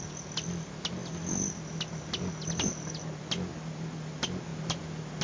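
Hummingbirds calling with sharp, high chip notes, a dozen or so at irregular intervals, over a thin high-pitched buzz that comes and goes in the first half.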